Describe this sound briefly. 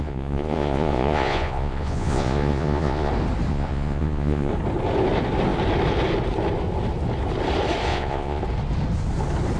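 Wind buffeting the microphone during a fast downhill slide on a groomed ski run.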